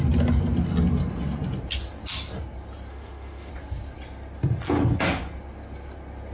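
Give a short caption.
Caulking gun in use, running a bead of silicone along a cut chipboard worktop edge.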